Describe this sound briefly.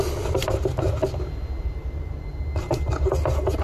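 Phillips screwdriver turning out a screw from a woofer driver's metal frame.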